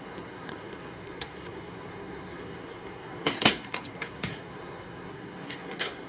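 Clicks and light knocks of small plastic parts, battery clips and a camouflage box, being handled and set down on a glass tabletop: a quick cluster about three and a half seconds in and a couple more near the end, over a steady low hiss.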